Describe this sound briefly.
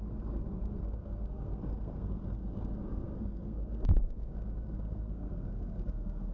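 Steady low rumble of a car heard from inside.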